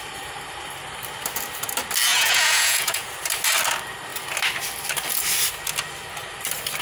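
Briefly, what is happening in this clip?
Plastic front cover and parts of a Canon LBP6300dn laser printer being handled: irregular clicks, knocks and rattles.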